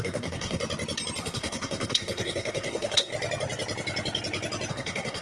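A motor running steadily with a rapid, even pulse, and two sharp knocks about two and three seconds in.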